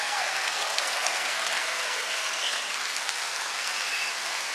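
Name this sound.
audience applause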